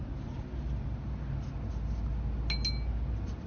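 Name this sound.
glass clink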